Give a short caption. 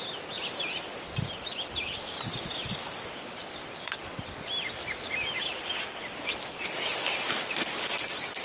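A metal spoon stirring coffee in a camping mug.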